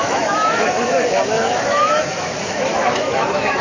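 Market chatter: people talking at once, voices overlapping at a steady level, with no single clear speaker.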